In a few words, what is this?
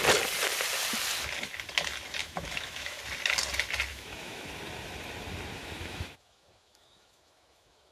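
frying food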